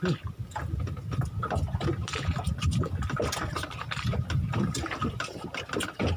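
Men eating grilled grouper with their hands: scattered small clicks and smacking sounds of chewing and picking at the fish, over a low steady rumble.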